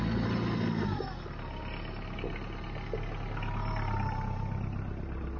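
Kubota engine of a compact utility tractor revved on the foot throttle: it speeds up sharply at the start, holds for about a second, then drops back to idle. A second, smaller rev comes about three and a half seconds in.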